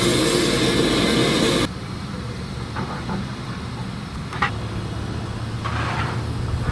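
Loud, steady hiss of steam from a standing GWR Manor class steam locomotive for about two seconds, cutting off suddenly. Then a much quieter stretch of faint railway yard sounds, with a single sharp clank about four and a half seconds in.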